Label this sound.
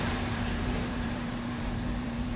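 background noise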